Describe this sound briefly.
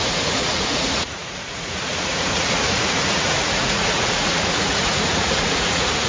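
Waterfall plunging into a rock pool and water cascading over boulders: a steady rush of falling water.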